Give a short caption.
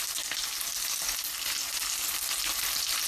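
T-bone steak sizzling in melted butter in a frying pan as it sears on its first side: a steady hiss full of small pops and crackles.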